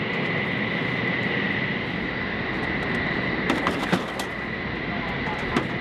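Metal ammunition cans knocking against a pickup truck's bed as they are loaded, a quick cluster of sharp clanks about three and a half seconds in and one more near the end. Under them runs a steady mechanical drone with a constant high whine.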